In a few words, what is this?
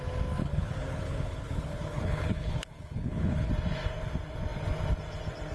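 crop sprayer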